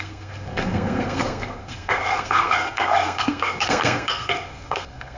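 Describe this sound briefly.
Dishes and cutlery clinking and rattling while coffee is made.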